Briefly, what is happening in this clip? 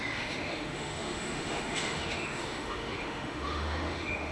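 Small birds chirping, with short scattered calls and quick whistled notes throughout.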